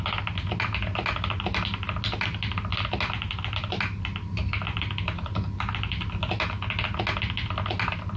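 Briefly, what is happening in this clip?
Fast continuous typing on a KBD75v2 custom 75% mechanical keyboard with fully modded Zealios v2 tactile switches and GMK Dolch keycaps: a dense stream of key clacks.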